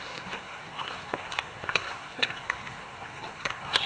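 A person chewing a mouthful of soft, creamy egg noodles close to the microphone: a run of short wet smacks and mouth clicks, more frequent from about a second in.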